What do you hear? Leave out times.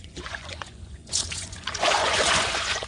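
Water sloshing, splashing and running off a wet cast net as it is hauled out of a pond with a large fish in it. Several irregular splashes.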